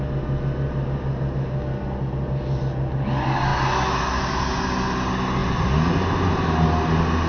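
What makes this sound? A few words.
vacuum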